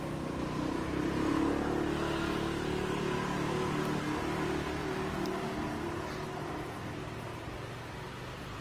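An engine running steadily close by, a low hum with a steady pitch that swells about one and a half seconds in and slowly eases off.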